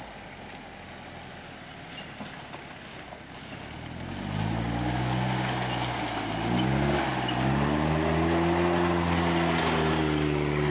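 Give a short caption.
Off-road 4x4 engines revving under load as the vehicles climb a muddy forest track one after another. The pitch rises and falls with the throttle.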